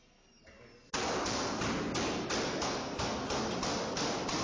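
Gunshots in a room: a rapid string of about a dozen shots, roughly three a second, starting about a second in.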